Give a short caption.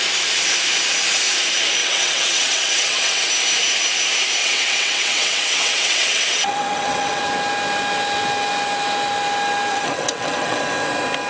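Jet engines of a three-engined business jet running as it taxis in: a steady loud rushing noise with a high whine.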